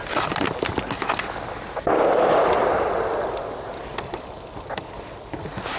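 A single distant gunshot about two seconds in, its report rolling away over a second or two. Before it come sharp crackling clicks close by.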